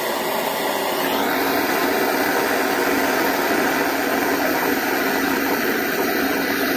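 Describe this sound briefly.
Gas brazing torch burning with a steady, loud hiss while brazing shut a small refrigerant leak on a refrigerator's iron pipe.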